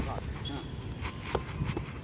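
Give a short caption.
Boxing gloves striking a coach's focus mitts.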